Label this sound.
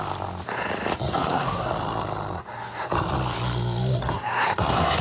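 dog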